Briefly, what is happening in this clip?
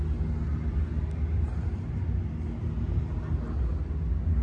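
An engine idling steadily: a low, even rumble that holds one speed without revving.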